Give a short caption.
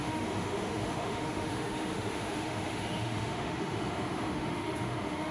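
JX-3 top-entry high shear homogenizer, a 3 kW motor turning its rotor-stator head at 3000 rpm, running steadily in liquid in a stainless steel pot. It makes an even mechanical hum with a couple of constant tones and no change in speed.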